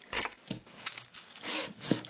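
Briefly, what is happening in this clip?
Crisp food sounds in quick succession: sharp cracks and crunches, with fresh lettuce leaves tearing and crinkling.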